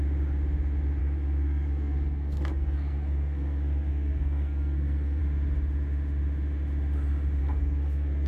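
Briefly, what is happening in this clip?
An engine idling steadily with a deep, unchanging hum.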